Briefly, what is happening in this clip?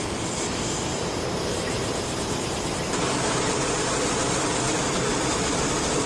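Insects buzzing steadily.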